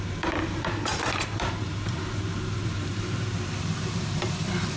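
A quick run of about seven sharp clattering knocks, kitchen utensils striking a frying pan, bunched into the first two seconds. A steady low hum runs underneath.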